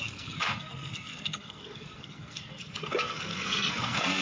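A few sharp metal clinks as a steel rocker-arm shaft is handled and slid into the rocker towers of a Suzuki Ravi pickup's cylinder head, over a steady low workshop background noise.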